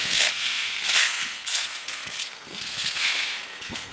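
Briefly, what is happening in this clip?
Coffee beans being spread and raked across raised mesh drying beds by hand and with a wooden scraper: a dry rustling hiss that comes in repeated swells.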